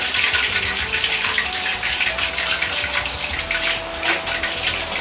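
Hot deep-frying oil in a wok sizzling with a dense, fine crackle as fried chicken pieces are lifted out on a perforated ladle after their first fry.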